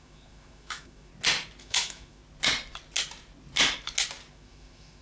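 Metal hand tools cutting and stripping thin insulated hookup wire: side cutters snipping and a self-adjusting wire stripper clamping. About seven sharp snaps come over three seconds, starting about a second in, the loudest near the start and in the last pair.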